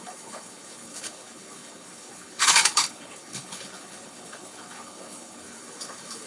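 A metal oval platter clatters onto a stainless steel counter about two and a half seconds in, rattling for about half a second as it settles, followed by a lighter knock, over steady kitchen background noise.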